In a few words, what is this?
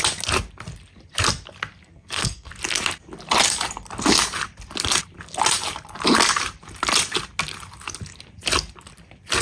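slime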